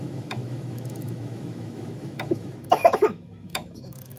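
Ratchet on the crankshaft pulley bolt and a screwdriver working a stretch-fit serpentine belt over the pulley: a few separate clicks and knocks over a steady low hum, with a loud cough about three seconds in.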